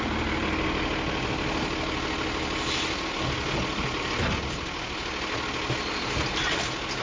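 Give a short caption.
Autocar Xpeditor garbage truck's diesel engine running steadily at close range, with several short, sharp air-brake hisses as it creeps forward.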